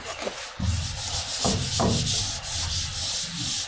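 Whiteboard duster rubbed across a whiteboard, wiping off marker writing in a run of quick scrubbing strokes.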